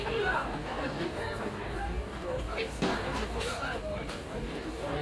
Rüttenscheid, Essen, Deutschland - essen, rüttenscheider markt, saturday market
Am Rüttenscheider Markt zum Markt am Samstag. Hier bei den Ständen der Blumenverkäufer. Die Klänge der Stimmen, Plastiktüten, Gespräche zwischen Kunden und Verkäufer. Im Hintergrund Strassenverkehr.
At the saturday market place. Here at the flower seller point. The sounds of voices - customers and sellers conversation, plastic bags. In The background street traffic .
Projekt - Stadtklang//: Hörorte - topographic field recordings and social ambiences